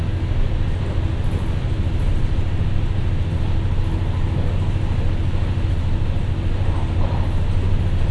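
Ibara Railway IRT355 diesel railcar heard from inside the passenger cabin: its diesel engine drones steadily with a low hum.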